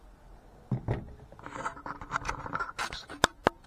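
A fixed-blade knife being handled and set down on a tabletop: a knock about a second in, then scraping and rustling, and two sharp clicks near the end.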